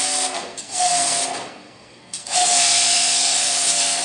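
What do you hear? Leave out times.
Pressure washer spraying water onto stainless steel in repeated bursts as the trigger is pulled and released: a hiss of spray over a steady machine whine.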